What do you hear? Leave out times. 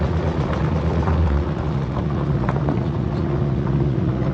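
Ford E-450 Super Duty box truck's V10 engine running steadily at low speed as the truck rolls across gravel, with scattered crunches from the tyres on the stones.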